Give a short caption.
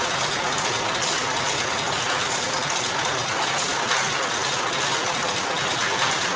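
Sugarcane crushing machine running, its electric motor and roller gearing giving a steady mechanical hum and rattle.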